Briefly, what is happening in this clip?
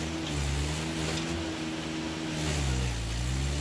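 Tractor diesel engines under heavy load, revving up and down over and over as they pull a bogged trolley out.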